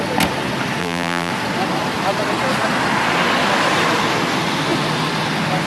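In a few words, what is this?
car door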